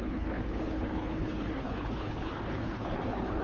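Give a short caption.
Road traffic: a vehicle engine's steady hum over a continuous low rumble.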